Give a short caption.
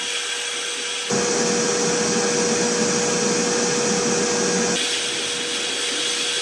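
Abrasive blasting in a sandblast cabinet: a blast gun with a ceramic nozzle sending a steady hiss of grit against a cast metal slicer part, with a faint steady hum beneath.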